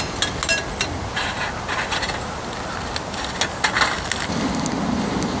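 Thin metal panels of a folding twig stove clicking and clinking as they are slotted together, some clicks ringing briefly, with light scraping in between. A few more sharp clicks come about three and a half to four seconds in.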